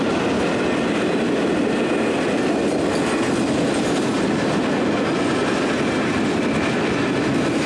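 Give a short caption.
Union Pacific freight train's boxcars rolling through a grade crossing.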